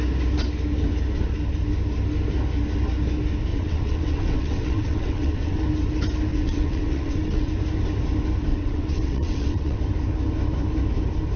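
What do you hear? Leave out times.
Diesel locomotive running steadily down the line: a continuous heavy rumble with a steady engine hum, and the wheels clicking now and then over the rail.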